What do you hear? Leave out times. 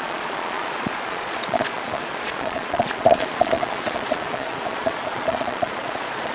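Steady rain hiss.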